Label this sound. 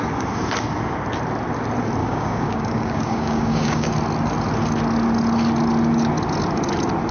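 motor hum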